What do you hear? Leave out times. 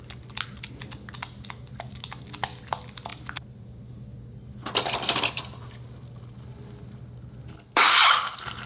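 Silicone spatula stirring and scraping slime mixed with instant snow in a glass bowl, a steady run of wet crackly clicks and crunches.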